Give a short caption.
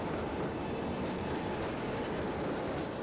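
Loud, steady rumble of a locomotive-hauled passenger train running past close by, its coaches' wheels rolling along the track.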